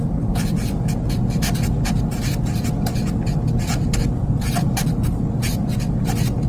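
Marker pen writing on paper: a quick, uneven run of short strokes as words are written out.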